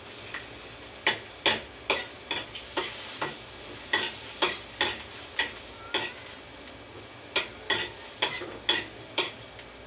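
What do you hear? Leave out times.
Metal spatula scraping and clacking against a metal frying pan as garlic is stirred, sautéing in margarine, with a steady faint sizzle underneath.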